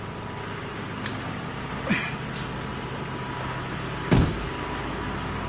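Ford Tourneo Custom's EcoBlue diesel engine idling steadily, running smoothly just after a new fuel filter was fitted and the fuel system primed by cycling the ignition. A single loud thump comes about two-thirds of the way through.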